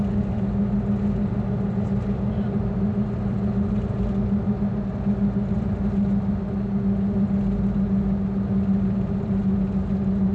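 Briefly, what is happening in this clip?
A moving road vehicle's engine and tyre noise heard from inside the cabin.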